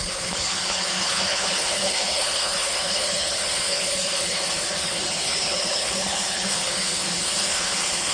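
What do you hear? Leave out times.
Quadcopter drone's electric motors and propellers whining.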